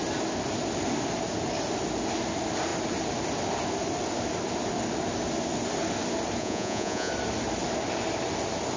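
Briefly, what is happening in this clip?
Steady, loud din of processing-plant machinery running constantly, with a high whine and a lower hum held throughout, and a few faint knocks of work over it.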